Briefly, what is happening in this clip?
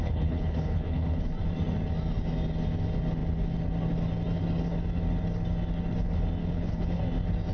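Steady drone of a car's engine and tyres heard from inside the cabin at highway cruising speed, with a low, even hum.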